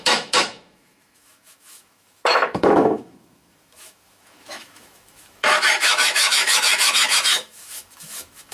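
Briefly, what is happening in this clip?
Hammer tapping a centre punch to peen over an edge on a metal drill cowling clamped in a vise.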